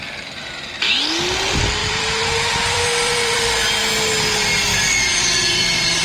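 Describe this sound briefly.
A handheld electric circular saw cuts through a wooden slat in two long passes.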